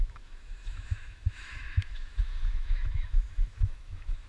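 Muffled low rumbling with irregular dull thumps on a helmet-mounted GoPro Hero 4's microphone inside its housing, the noise of wind and head movement rubbing and knocking the camera case; a brief higher hiss comes in about one and a half seconds in.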